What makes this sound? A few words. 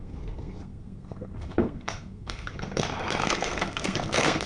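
wrapper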